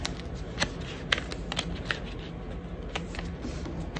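Origami paper being folded and creased by hand against a tabletop: faint rustling with a scattering of short, crisp crackles as the folds are pressed flat.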